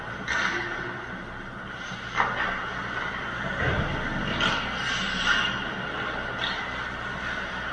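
Ice rink arena ambience: a steady mechanical hum with several short, sharp clacks and scrapes of hockey sticks, puck and skates on the ice from play at the far end of the rink.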